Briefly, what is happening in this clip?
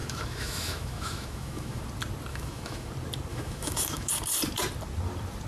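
Close-up eating sounds.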